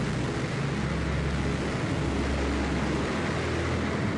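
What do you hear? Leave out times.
New Shepard booster's BE-3 rocket engine firing on its landing burn: a steady rush of exhaust noise.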